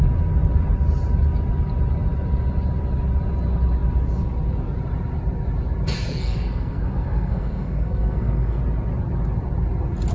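Car cabin road noise in slow traffic: a steady low rumble, with a short burst of hiss a little past halfway through.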